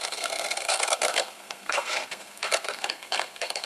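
A large sheet of patterned card stock rustling and crackling as it is handled and turned on a desktop, with many small irregular clicks.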